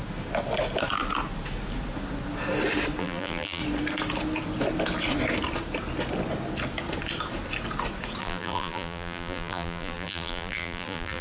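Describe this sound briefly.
Close-miked eating of spicy snails: wet chewing and sucking of snail meat, with frequent sharp clicks as the snail shells and a toothpick are handled over the bowl.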